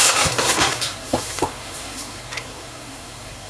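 Cardboard box and packaging being handled: rustling and scraping for about a second, a sharp knock about half a second in and a couple of light taps, then only a faint low hum.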